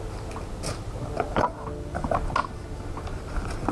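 Light clicks and knocks of small objects being handled on a tabletop, with one sharper knock about one and a half seconds in, over a steady low hum.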